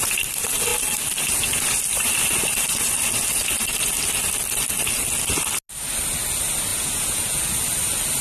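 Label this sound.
frying food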